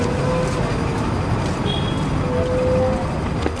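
Busy street traffic: vehicle engines running and road noise in a steady wash, with a faint steady tone that comes and goes.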